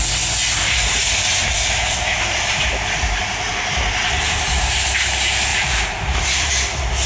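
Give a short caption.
Steady hissing background noise with an uneven low rumble.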